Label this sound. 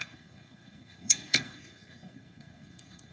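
toy figure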